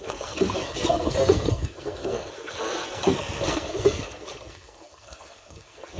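Wind and sea noise aboard a small fishing boat at sea: uneven gusts buffet the microphone, louder in the first few seconds and easing off near the end.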